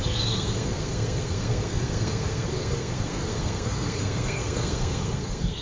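Outdoor nature ambience: a steady low rumble with a faint high insect chirring, small repeated chirps, and a bird's short rising-and-falling chirps just after the start and again near the end.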